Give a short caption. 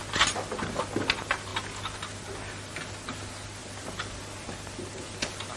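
Scattered soft clicks and knocks of people moving about and settling into chairs, over the steady low hum of an early sound-film track.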